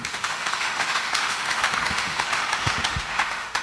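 Audience applauding, the clapping building over the first second and dying away near the end.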